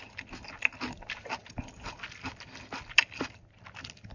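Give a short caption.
Close-miked chewing of a mouthful of food: irregular wet mouth sounds with crunchy crackles.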